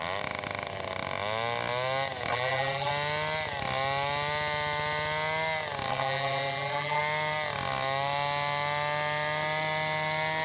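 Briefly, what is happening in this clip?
Two-stroke chainsaw running at high revs as it rips a large sengon log lengthwise into planks.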